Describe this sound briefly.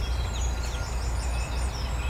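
Small garden birds chirping and calling again and again over a steady low rumble.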